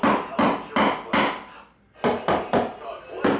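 Hammer driving into the new wooden floor blocking: a steady run of sharp blows, about three a second, with a short pause about one and a half seconds in before the blows resume.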